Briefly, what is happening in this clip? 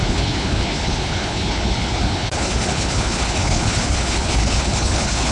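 Muddy floodwater released through an open dam spillway gate, rushing and churning below it in a loud, steady wash of water noise.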